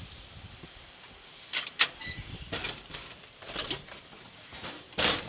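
Cottage door being opened by hand: a string of sharp clicks and knocks from the doorknob, latch and door, twice with a brief metallic ring.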